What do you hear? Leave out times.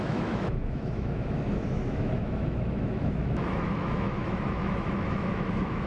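São Paulo metro train in motion: a steady low rumble and rush of running noise.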